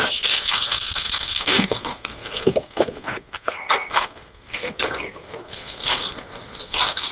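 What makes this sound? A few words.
dry grass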